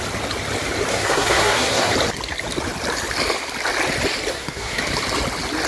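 Choppy, wind-ruffled lake water lapping and splashing at the shore, a steady rushing wash.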